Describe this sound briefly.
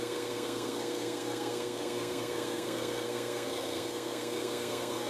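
KMG-style belt grinder driven by a Leeson electric motor running steadily, with a constant hum under an even hiss as the steel cleaver blade is ground against the belt.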